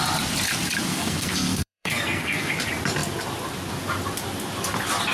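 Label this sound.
water splashing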